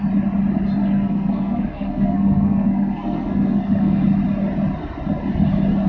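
Container ship's engine giving a low, steady drone as the ship passes, over a broad rumble; the hum drops out briefly a few times.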